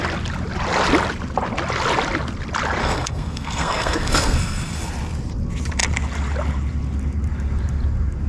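A spinning rod being cast. There is rustling and swishing, then two sharp clicks, about two and a half and about five and a half seconds in, from the reel's bail.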